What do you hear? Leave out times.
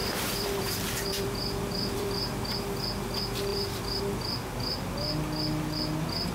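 Buchi R-124 rotary evaporator's drive motor turning the flask: a steady hum.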